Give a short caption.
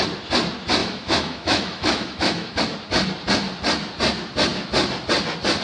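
LMS Black 5 steam locomotive chuffing as it approaches.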